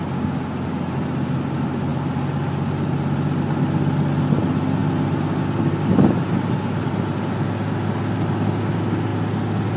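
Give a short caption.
Willys-Knight sleeve-valve engine running steadily as the car drives along, heard from inside the car together with road noise.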